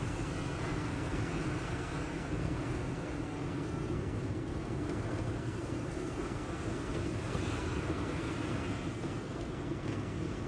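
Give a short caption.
Mitsubishi heavy truck's diesel engine running steadily as the truck drives, heard from inside the cab with road noise, and a few brief high clicks or hisses over it.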